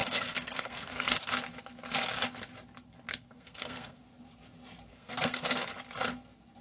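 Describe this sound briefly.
Crinkly plastic instant-noodle packet being handled and torn open in three long stretches, with sharp single clinks of a spoon against the glass saucepan between them.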